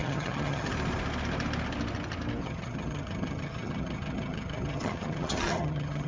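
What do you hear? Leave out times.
Iseki TA417 tractor's Isuzu four-cylinder diesel engine running steadily, its rotary tiller mounted behind.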